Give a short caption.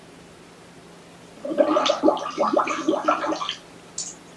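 Kittens eating dry kibble: scattered small clicks and crunches.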